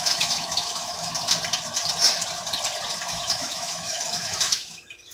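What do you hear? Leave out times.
Kitchen sink tap running, with water splashing, while a knife is washed with a sponge.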